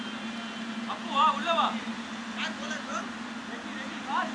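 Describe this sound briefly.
Open-field background with a steady low hum and a faint beeping tone that repeats on and off.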